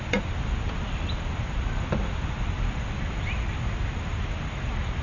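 Steady high-pitched drone of insects, unchanging throughout, over a constant low rumble, with a couple of faint short clicks.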